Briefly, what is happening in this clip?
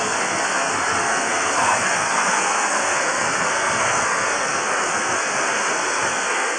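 Heavy rain falling on a flooded street, with floodwater rushing over the road: a steady rush of running water and downpour.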